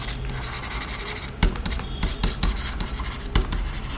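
A stylus writing on a pen tablet: light scratching strokes broken by several sharp taps of the pen tip.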